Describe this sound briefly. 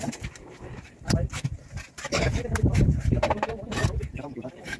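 Bricklaying work: scattered sharp knocks and taps of trowels and hollow ceramic bricks being set in mortar, with indistinct voices.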